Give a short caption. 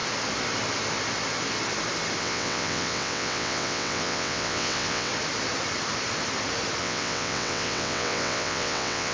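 Steady rushing noise with a faint high whine running through it, with no distinct knocks or events.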